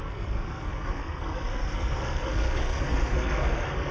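Passing road traffic: a steady low rumble of car engines and tyres that swells a little about halfway through.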